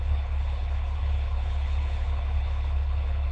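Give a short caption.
Fire truck's engine idling steadily, a low hum heard from inside the cab.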